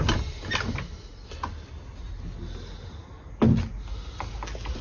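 A wooden door swung open against a new timber door-stop block fixed to a wall, landing with one sharp knock about three and a half seconds in, as the stop is tried out; a few faint knocks and handling sounds come before it.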